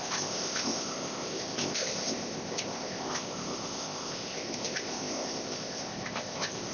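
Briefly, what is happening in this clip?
Kippax 2000T clam-shell screen printing machine running: a steady mechanical hiss with many scattered clicks and knocks, and a thin high whine that comes and goes several times.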